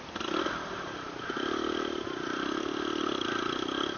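Enduro motorcycle engine running. It comes in about a third of a second in and holds a fairly steady note, dipping briefly near the end.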